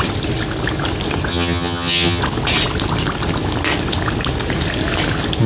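Battered tofu deep-frying in hot oil: a steady bubbling sizzle with small crackles. A perforated metal skimmer clinks against the pan a few times as the pieces are turned, most sharply about one and a half seconds in.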